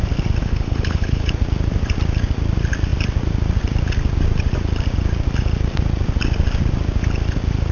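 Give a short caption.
A kayak moving across a lake, heard through a GoPro suction-cupped to its bow: a steady, muffled low rumble of water and wind, with scattered small ticks and splashes.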